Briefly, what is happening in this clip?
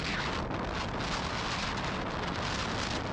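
Wind buffeting the microphone: a loud, steady rushing rumble that covers everything else.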